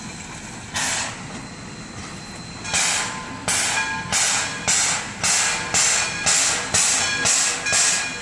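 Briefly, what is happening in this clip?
Steam locomotive working.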